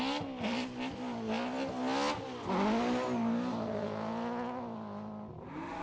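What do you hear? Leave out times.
Rally cars passing at speed on a gravel stage, one after another: engines revving hard, pitch climbing and dropping again and again through gear changes and lifts, over tyre and gravel noise.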